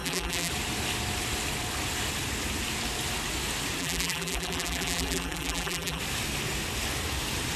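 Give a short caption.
Plaza fountain running: water jets splashing and water pouring from the raised central bowl into the surrounding pool, a steady rushing with a low rumble underneath.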